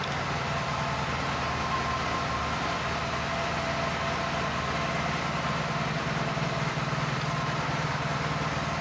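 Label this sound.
motorcycle engine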